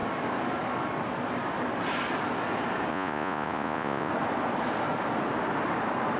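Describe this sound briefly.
Steady vehicle traffic noise.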